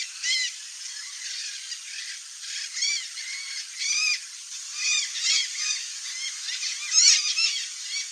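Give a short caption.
Blue-and-yellow macaws calling.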